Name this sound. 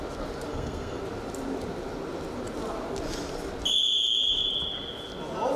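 whistle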